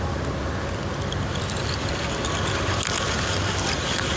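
Buzz bait being retrieved across the pond surface: light irregular clicks and splashes, with a sharper splash-click about three seconds in, over a low rumble of wind on the microphone.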